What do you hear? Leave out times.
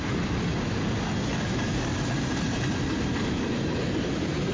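Freight cars of a passing freight train rolling by at speed: a steady, loud rolling noise of steel wheels on the rails.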